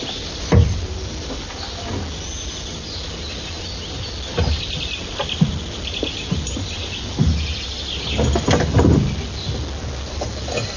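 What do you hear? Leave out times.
Countryside roadside ambience of birds chirping and insects, with scattered knocks and clunks of things being moved about in a car boot.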